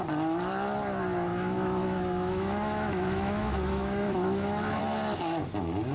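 A side-by-side UTV's engine held at high revs as it spins its wheels through a mud pit. The pitch dips briefly about three seconds in, drops sharply around five and a half seconds in, then climbs back up.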